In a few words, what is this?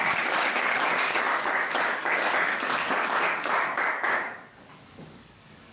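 applause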